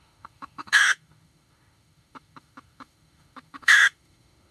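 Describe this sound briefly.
Red junglefowl hen cackling to call the cock.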